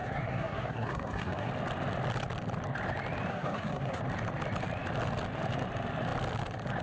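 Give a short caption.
Onboard sound of a radio-controlled car driving over rough concrete: a loud, steady rush of tyre and drivetrain noise with a faint whine that rises and falls with speed.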